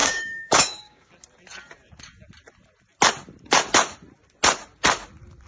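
CZ SP-01 pistol firing: two shots about half a second apart, a pause of a couple of seconds, then a quick string of five shots.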